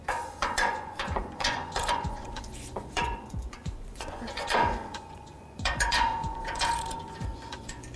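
Hand ratchet with a 17 mm socket clicking in short strokes as the exhaust flange lock nuts are given a final tightening check. Metal clinks with brief ringing follow a few of the strokes.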